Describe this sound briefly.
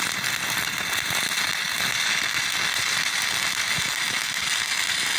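Stick (SMAW) welding arc crackling and sizzling steadily with frequent sharp pops of spatter, the electrode running at 130 amps, which makes it spit a bit.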